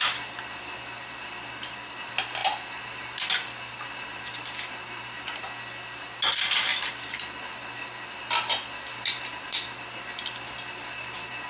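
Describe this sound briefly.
Metal tongs clinking against a stainless steel pot and the metal canning lids in it, as lids are fished out of the water one by one.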